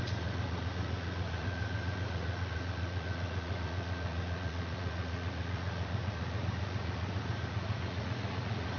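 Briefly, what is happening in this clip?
Aurizon narrow-gauge diesel-electric locomotives passing slowly while hauling acid tank wagons: a steady low engine drone with a thin constant whine above it.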